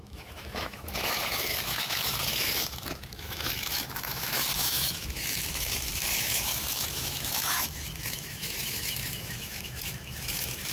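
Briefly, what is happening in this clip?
Sugar snap pea vines being pulled up and handled.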